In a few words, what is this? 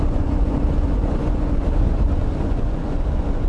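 motorcycle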